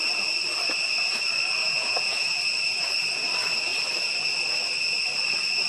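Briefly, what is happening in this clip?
Steady high-pitched insect drone, one unbroken tone with fainter overtones above it.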